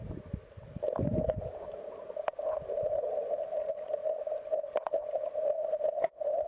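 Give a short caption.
Muffled underwater sound picked up by a snorkeler's camera.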